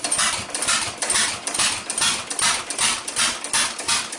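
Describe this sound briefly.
1913 Stickney 1 3/4 HP hit-and-miss gas engine running with its flywheels spinning, giving off a rapid, even metallic clatter.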